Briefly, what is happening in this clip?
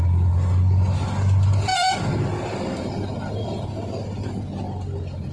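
Engine and road noise heard from inside a moving vehicle on a winding hill road.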